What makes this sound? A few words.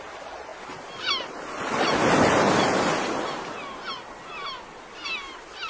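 waves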